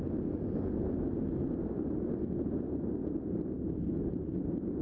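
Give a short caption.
Motocross bike engine running hard on track, its pitch rising and falling as the rider works the throttle and gears.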